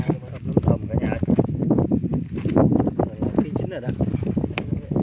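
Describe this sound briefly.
People talking in Vietnamese almost throughout, with scattered small sharp clicks among the talk.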